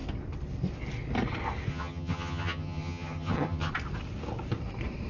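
Bare hands kneading raw ground meat in a plastic tray: faint, soft squishing, with a sharper tap about three and a half seconds in.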